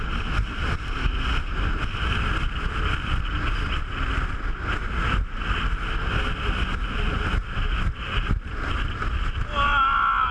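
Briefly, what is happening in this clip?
Jet ski running steadily under way on the water, a continuous engine and jet drone with wind rumbling on the microphone.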